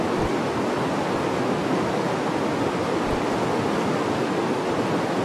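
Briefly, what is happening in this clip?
Rushing river water, a loud, steady roar of fast-flowing current close to the microphone.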